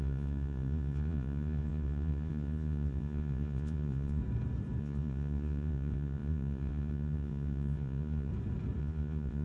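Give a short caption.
Steady low drone of an ATR 72-600's twin turboprop engines and propellers in flight, heard from inside the cabin, with a few faint steady tones above the rumble.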